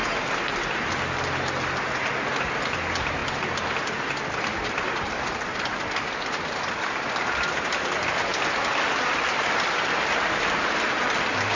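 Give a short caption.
Large concert-hall audience applauding steadily.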